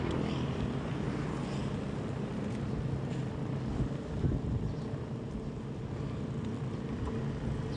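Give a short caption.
Street traffic: motorcycle and motorcycle-tricycle engines running steadily along the road.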